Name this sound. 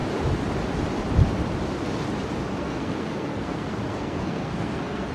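wind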